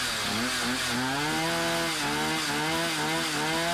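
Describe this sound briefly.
Small 49cc petrol engine of a homemade scooter, driving the rear wheel through an angle-grinder gearbox, revved in quick up-and-down blips.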